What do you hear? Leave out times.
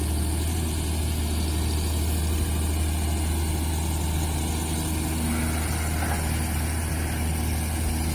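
A Caterpillar excavator's diesel engine running steadily, with three short sharp knocks.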